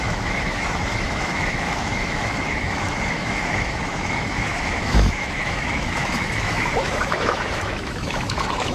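Steady outdoor background noise with a faint steady high tone running through it, and one dull low thump about five seconds in.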